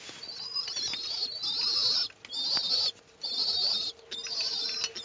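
Pigeon squabs begging with high-pitched, wheezy squeaking calls, about six in a row, each under a second with short gaps between, while the birds peck seed from a dish with a few sharp taps.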